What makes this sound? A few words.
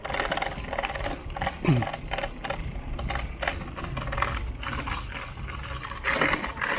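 street noise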